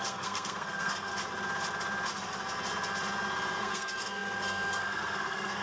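Small stationary diesel engine driving a grinding mill as dried corn cobs are fed in. The engine runs with a steady fast beat under a high steady whine from the mill, and the cobs crack and rattle irregularly as they are smashed.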